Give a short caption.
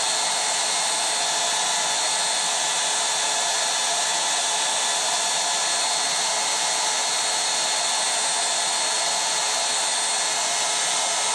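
Electric air pump or blower running steadily with a motor whine, inflating an inflatable.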